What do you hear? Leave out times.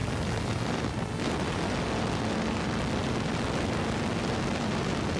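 Motors and propellers of a home-built 350-size quadcopter, heard from its onboard camera.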